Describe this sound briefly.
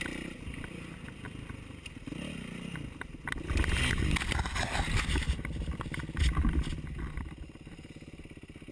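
Kawasaki KX450F single-cylinder four-stroke dirt bike engine running under changing throttle, its pitch falling early on and rising and falling again later, with clatter of the bike over rough ground.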